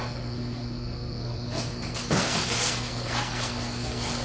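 A single soft thump about halfway through, over a steady low hum, with rustling starting near the end.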